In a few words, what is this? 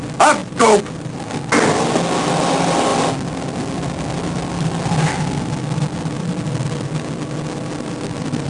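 submarine interior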